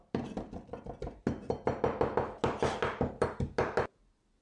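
A broad-bladed kitchen knife finely chopping sun-dried tomatoes on a wooden cutting board: a quick, even run of knocks against the board, about five or six a second, growing louder partway through and stopping abruptly near the end.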